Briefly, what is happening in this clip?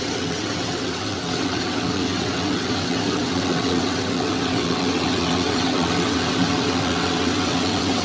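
Electric-motor-driven grain mill running steadily with a constant hum and whir as grain is fed into its hopper.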